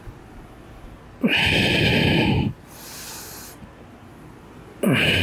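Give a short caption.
A man's heavy breaths close to a headset microphone.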